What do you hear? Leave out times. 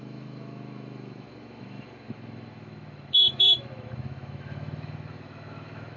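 Polaris Sportsman XP 1000 ATV's twin-cylinder engine running at low speed.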